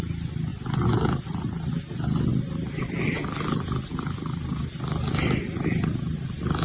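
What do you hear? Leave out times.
Old domestic cat purring faintly and steadily while it is stroked under the chin.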